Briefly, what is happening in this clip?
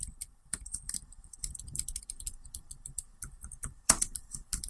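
Typing on a laptop keyboard: rapid, irregular key clicks.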